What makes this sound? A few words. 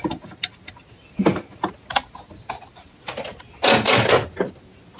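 wrench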